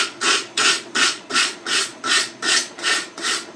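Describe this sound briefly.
Hand sanding block with sandpaper rubbing back and forth along the forend of a wood-and-Bondo rifle pattern stock, rounding it over.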